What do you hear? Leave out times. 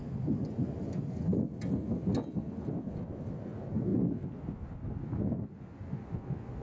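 Strong gusty wind buffeting the microphone: a low rumble that swells and drops with each gust.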